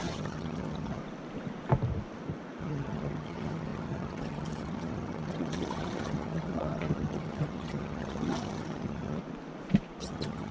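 Fast river current rushing and swirling around a boat, a steady wash of water, with a few short sharp knocks, the loudest about nine and a half seconds in.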